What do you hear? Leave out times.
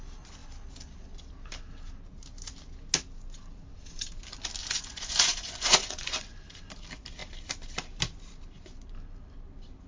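Foil trading-card pack wrappers crinkling and tearing as packs are ripped open by hand, among light clicks and rustles of cards being handled.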